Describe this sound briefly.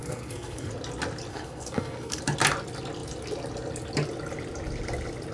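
Water running steadily from a bath toy's spout into a bathtub, with a low steady hum under it. A few sharp splashes come through.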